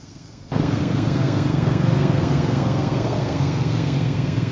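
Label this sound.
motor vehicle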